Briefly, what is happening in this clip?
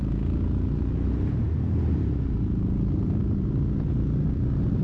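Kawasaki Vulcan 1700 Vaquero's V-twin, fitted with an aftermarket exhaust and a fresh K&N air filter, running under way at road speed, mixed with wind rush.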